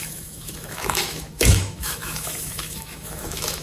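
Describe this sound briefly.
Glossy slime mixed with glitter and sequins being kneaded and squeezed by hand in a glass dish.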